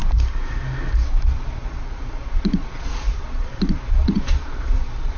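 Computer mouse clicking, a few scattered faint clicks, over a low steady hum.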